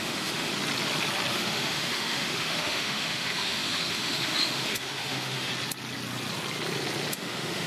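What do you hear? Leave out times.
Quail pieces deep-frying in butter and oil in a metal wok: a steady, dense sizzle and bubbling.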